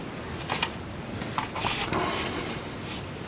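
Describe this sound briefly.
A few faint clicks and a brief light rubbing of small plastic parts as the Xiaomi Mi robot vacuum's laser distance sensor module is handled and lifted out of its turntable housing.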